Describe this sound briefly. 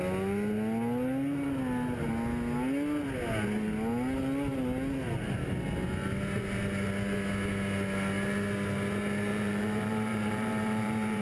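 1997 Arctic Cat ZR 440 snowmobile's two-stroke twin engine under way.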